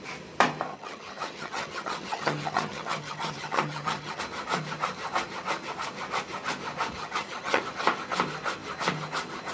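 Chef's knife chopping shredded cabbage on a plastic cutting board: quick, even strokes, several a second, starting about half a second in, the first one the loudest.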